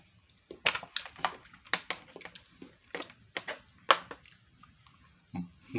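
A person chewing food close to the microphone, with a run of irregular wet mouth clicks and smacks, then a short low mouth sound near the end.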